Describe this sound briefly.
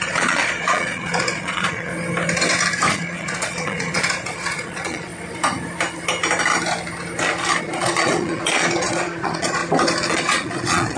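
Kobelco crawler excavator's engine running with a steady hum while its steel tracks and undercarriage clank and knock irregularly as it is manoeuvred at the rear of a lowbed trailer.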